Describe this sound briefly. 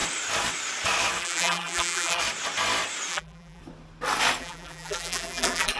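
Electric chipping hammer hammering rapidly as its chisel breaks old Chockfast epoxy chocking off a steel engine bed.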